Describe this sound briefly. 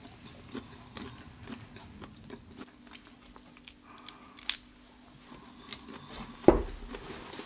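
A man chewing food close to the microphone, with wet mouth smacks and scattered small clicks.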